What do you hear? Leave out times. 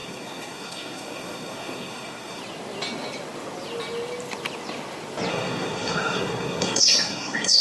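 Scrub blackbird calling.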